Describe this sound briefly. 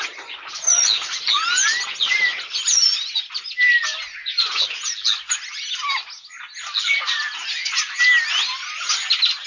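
A flock of European starlings chattering, a dense, unbroken mix of overlapping chirps, clicks and rising and falling whistles.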